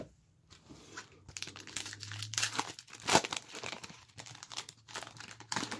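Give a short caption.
A Topps XFL trading card pack wrapper being torn open and crinkled by gloved hands, with a few light clicks of cards being handled first.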